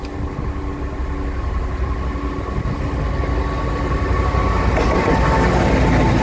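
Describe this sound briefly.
A Class 66 diesel freight locomotive, with its EMD two-stroke V12 engine, approaches with a steady engine drone.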